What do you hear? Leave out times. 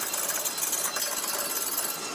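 Turning tool cutting into a large wooden blank spinning on a lathe: a continuous harsh scraping and rapid rattling of the chisel against the wood.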